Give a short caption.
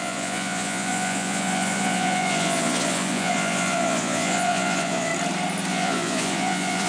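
Engine of a twin-tracked ATV running steadily.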